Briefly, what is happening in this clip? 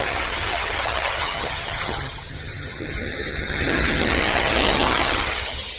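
Small waves on a calm sea washing onto a sandy beach.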